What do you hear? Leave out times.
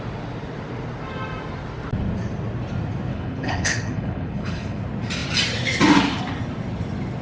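Café background.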